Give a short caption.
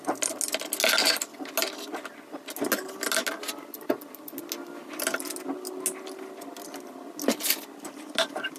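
LEGO bricks clicking and rattling as small plastic pieces are handled and pressed together, in scattered sharp clicks.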